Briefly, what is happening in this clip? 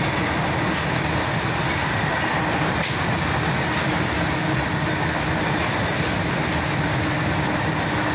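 Passenger train passing close by at speed: a continuous rumble and rattle of wheels on the rails.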